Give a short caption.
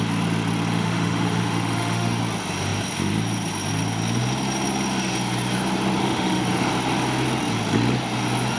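Off-road 4x4's engine running under load as it winches up a muddy slope, its pitch dipping and recovering several times.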